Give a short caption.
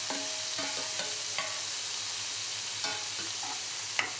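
Chopped tomatoes, onions and green chillies sizzling in butter in a non-stick frying pan while a steel spatula stirs and scrapes them, its strikes on the pan giving sharp clicks now and then.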